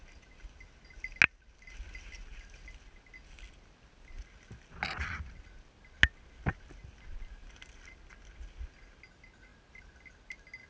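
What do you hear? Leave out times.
The small bell on a hunting dog's collar tinkles irregularly through the scrub.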